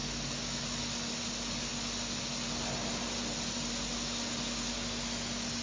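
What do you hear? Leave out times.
Nail collating machine running, which joins nails into a wire-held strip: a steady machine hum with a constant tone over an even hiss.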